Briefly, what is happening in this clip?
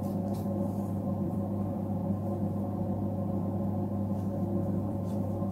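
A steady low hum made of several held tones, constant throughout, with a few faint short clicks on top.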